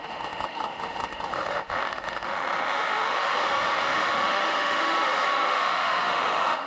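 Drag-racing Chevrolet Chevelle's engine revved hard during a burnout, the rear tyres spinning and smoking on the start line. The revs rise steeply about two and a half seconds in, hold high and steady for some four seconds, then drop away near the end.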